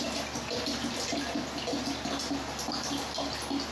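Water being poured from a plastic container into a blender jar full of chopped chayote, splashing unevenly as it lands on the pieces.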